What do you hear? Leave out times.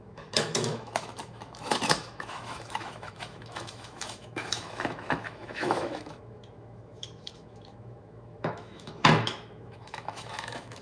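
Cardboard box and packaging inserts handled by hand as a toy truck is unpacked: irregular rustling, scraping and clicking, with a few sharper knocks.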